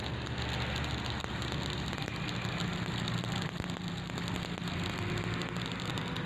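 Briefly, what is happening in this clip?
Stick (shielded metal arc) welding on steel angle iron: a steady, dense crackle and sizzle of the arc as a bead is run along the joint without a break. A steady low hum runs underneath.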